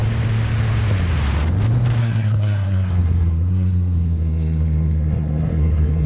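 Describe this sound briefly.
Yamaha MT-09's inline three-cylinder engine through an M4 aftermarket exhaust, revving up and down as the bike is ridden.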